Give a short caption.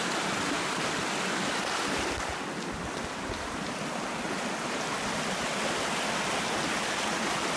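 A rocky stream rushing over stones in a steady, even rush of water.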